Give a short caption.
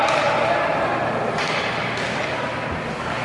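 Ice hockey play in an indoor rink: skates scraping on the ice.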